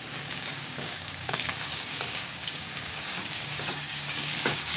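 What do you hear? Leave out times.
Sliced meat and liver sizzling in a steel wok as a wooden spatula stirs the freshly added oyster sauce through, with scattered sharp clicks.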